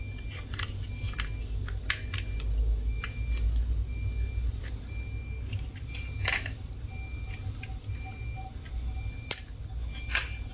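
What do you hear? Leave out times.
Plastic toy vehicles and parts being handled: irregular clicks, taps and knocks of hard plastic, over a low handling rumble. A faint high tone pulses evenly in the background.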